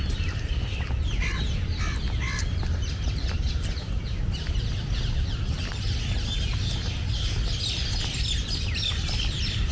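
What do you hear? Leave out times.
Birds chirping and calling throughout, many short notes in quick runs, over a steady low rumble.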